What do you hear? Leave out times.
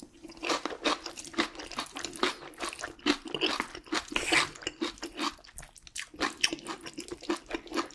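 Close-miked chewing as a person eats spoonfuls of rice mixed with biji (bean-curd-dregs) stew and kimchi. It comes as a run of many quick clicks and smacks.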